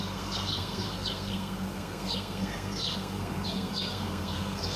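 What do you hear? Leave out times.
Small birds chirping.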